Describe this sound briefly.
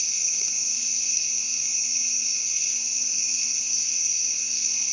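Night insect chorus: crickets trilling steadily and high-pitched.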